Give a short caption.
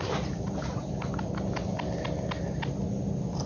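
Scattered light clicks and ticks over a faint steady background hiss, from a freshly hooked triggerfish and fishing line being swung in and grabbed by hand.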